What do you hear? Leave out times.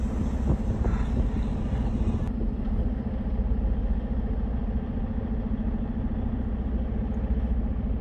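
Semi-truck diesel engine running, a steady low drone with an even, rapid pulsing that holds throughout.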